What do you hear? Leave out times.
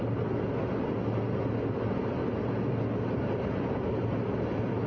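Steady airliner cabin noise: the even rush of engines and airflow heard from inside the passenger cabin, with a faint low hum underneath.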